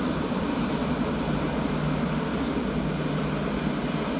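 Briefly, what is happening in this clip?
Container freight train rolling past, a steady loud rumble of wagon wheels on the rails.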